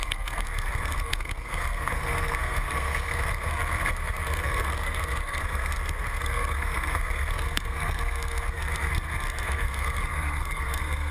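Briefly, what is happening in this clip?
Yamaha TZ250 250cc two-stroke racing engine of a superkart running hard at racing speed, its revs falling and climbing again with the gear changes and corners. Heavy wind rumble on the on-board microphone.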